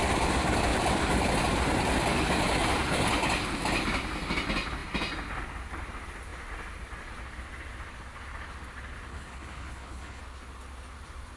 Fugang, 楊梅鎮 Taoyuan County - Hot noon
Distant thunder hit, Aircraft flying through, Train traveling through, Sony PCM D50 + Soundman OKM II
楊梅鎮 Taoyuan County, Taiwan, 14 August